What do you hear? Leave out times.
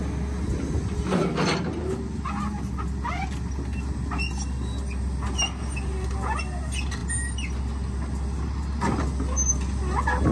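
Kobelco crawler excavator's diesel engine running steadily as the machine works, with a few loud clanks and squeals as its tracks and bucket move over broken concrete rubble.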